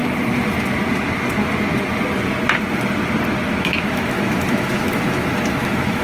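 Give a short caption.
Mussels being stirred in a wok.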